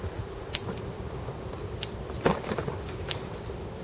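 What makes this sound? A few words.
clicks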